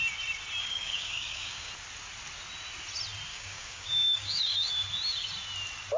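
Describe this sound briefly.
Outdoor nature ambience of birds chirping.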